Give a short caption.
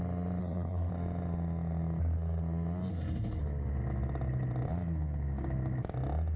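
The small 50cc engine of a mini trail bike runs at a steady pitch.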